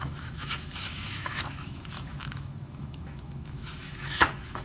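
Paper handling of a glossy album photo book: faint rustles and small taps of fingers on the pages over a low steady hum, with one sharp snap about four seconds in.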